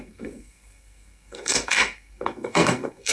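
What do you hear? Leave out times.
Makeup tubes and brushes clicking and knocking against a wooden makeup organizer as they are set into its compartments.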